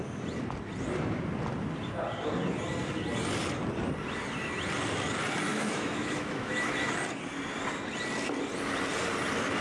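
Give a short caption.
Onboard sound of a radio-controlled drift car driving and sliding around a small indoor track: a steady noisy rush with the motor's pitch rising and falling with the throttle, and a few sharp clicks along the way.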